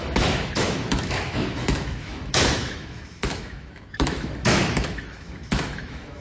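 Boxing gloves landing punches on a spinning reflex-ball arm mounted on a leather heavy bag: about a dozen sharp thuds at an uneven pace, each dying away briefly.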